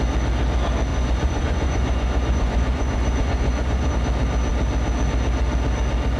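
EMD 16-cylinder two-stroke diesel of a VIA F40PH-2 locomotive idling, a steady low rumble.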